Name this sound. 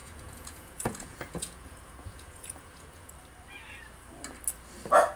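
dog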